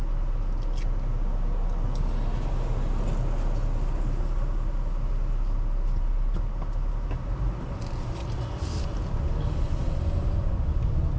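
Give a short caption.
Car engine and road rumble heard from inside the cabin: a steady low idle while stopped.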